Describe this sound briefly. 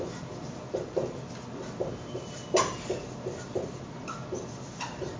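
Dry-erase marker writing on a whiteboard: a run of short, irregular strokes.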